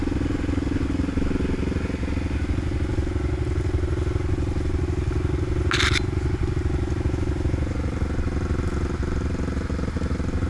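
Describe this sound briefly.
Quad bike engines running steadily with no revving.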